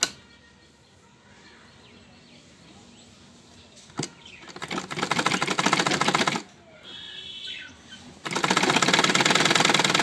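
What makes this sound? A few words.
sewing machine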